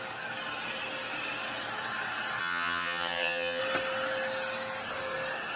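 Red canister vacuum cleaner running, its motor giving a steady whine over a rush of air.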